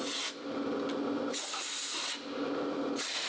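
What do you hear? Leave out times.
Silicone compression-molding press humming steadily.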